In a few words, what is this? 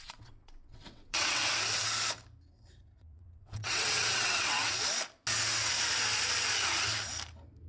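power drill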